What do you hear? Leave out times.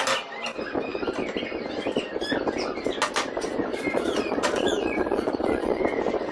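A few light knocks and taps of a try square and pencil on wooden boards while marking out, over faint chirping and a steady background hiss.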